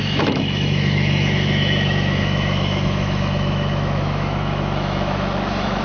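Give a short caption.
The 5.9-litre Cummins straight-six diesel of a 1998 Blue Bird TC/2000 school bus idling steadily.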